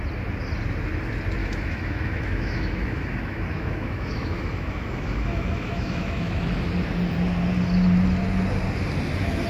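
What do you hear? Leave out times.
Outdoor town ambience: a steady low rumble of distant traffic.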